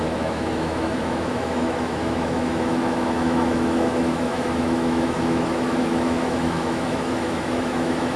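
Twin Pratt & Whitney PT6A-65AR turboprops running, heard inside the cockpit as a steady drone with several steady tones. The propeller speed comes back up after the auto-feather test is released, and the sound gets a little louder about three seconds in.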